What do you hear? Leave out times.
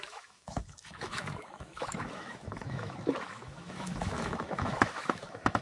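Oars of an inflatable rowing boat dipping and sloshing in the river, with irregular knocks and clatters.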